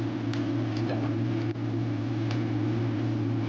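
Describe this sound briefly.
Steady low machine hum, with a few faint, short clicks from fingers mixing rice and food on a plate.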